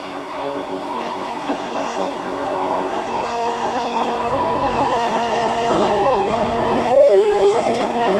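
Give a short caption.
Passenger train passing close through a station, its wheels running and clattering on the rails.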